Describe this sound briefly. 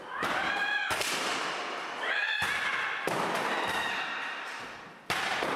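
Electric guitars, some still plugged in by their cables, being smashed against the floor again and again.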